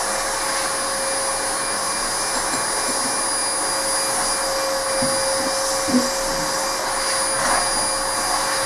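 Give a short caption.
A steady high-pitched whine over a constant hiss, from some running machine, with a few faint knocks.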